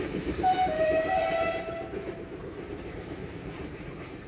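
Steam train's coaches rumbling and clattering over a stone viaduct, the sound fading as they move away. About a second in, the train's whistle sounds for about a second and a half.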